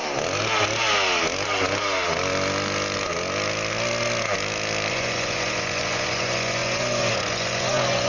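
Two-stroke chainsaw engine revved up and down several times, then held at a steady high speed with two brief dips, and revved up and down again near the end.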